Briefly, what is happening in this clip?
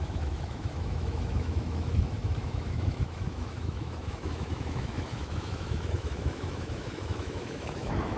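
Outdoor street ambience with a steady low rumble.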